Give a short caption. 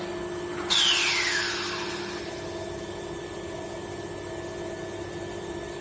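Bottle blow molding machine running its cycle over a steady hum.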